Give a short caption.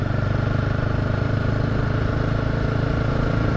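Motorcycle engine running steadily as the bike rides along.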